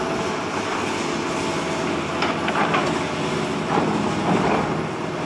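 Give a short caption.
Tracked excavator's diesel engine running steadily under load while it digs, with scattered clunks and rattles from the bucket working the rubbish.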